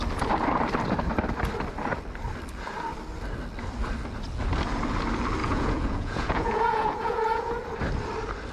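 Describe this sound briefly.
Mountain bike riding down a rough dirt trail: rattles and knocks of the bike over the ground, with wind rumbling on the microphone.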